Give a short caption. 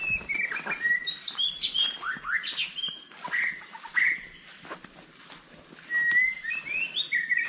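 Several wild birds chirping and trilling in a forest, short varied calls coming and going throughout, over a steady high-pitched drone.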